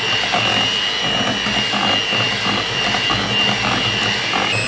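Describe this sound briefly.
Electric hand mixer switched on and running steadily, its wire beaters churning through a thick creamy mixture in a bowl.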